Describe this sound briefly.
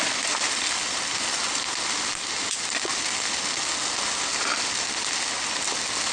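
Campfire crackling under a steady sizzle, food frying in a pan over the fire.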